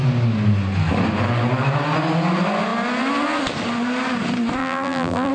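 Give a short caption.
Several rally cars, Citroën Super 1600 hatchbacks among them, pass one after another through tight bends. Their engines rev hard, the pitch climbing and dropping again and again as they brake, change gear and accelerate away, with some tyre squeal.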